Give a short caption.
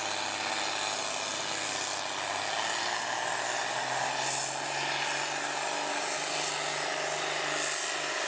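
John Deere 4440 tractor's turbocharged six-cylinder diesel running hard under full load, pulling a weight-transfer sled.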